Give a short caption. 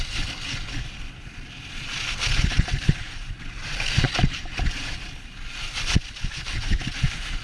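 Skis hissing and scraping over packed snow through a run of turns.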